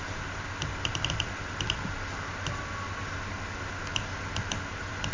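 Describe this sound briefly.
Scattered light clicks of laptop keys and pointer buttons, some single and some in short quick clusters.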